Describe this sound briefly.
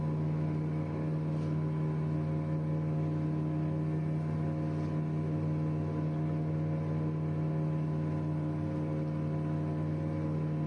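Fishing boat's motor running steadily at cruising speed: a constant, unchanging drone with a steady hiss over it.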